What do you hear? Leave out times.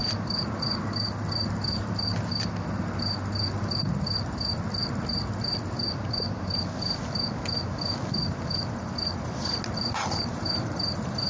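Crickets chirping in an even, steady rhythm of high pulses.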